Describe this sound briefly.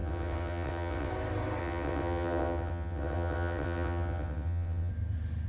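Freight train's diesel locomotives approaching and passing, sounding a multi-chime air horn in long blasts with one short blast, the long-long-short-long pattern used for a road crossing.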